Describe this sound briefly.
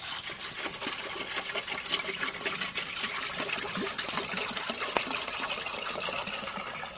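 Water coming to the boil in a kettle over a wood campfire.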